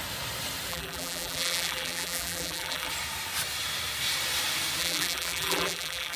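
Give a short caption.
Narrow-gauge Puffing Billy steam train working hard.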